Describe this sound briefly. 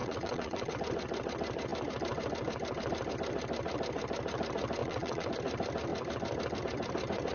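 Computerized embroidery machine stitching out an appliqué design in the hoop, its needle running in a rapid, steady rhythm.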